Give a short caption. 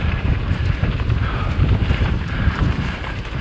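Wind rumbling on the microphone while a mountain bike rolls along a dirt trail, with a rough crunch from the tyres and scattered clicks and rattles.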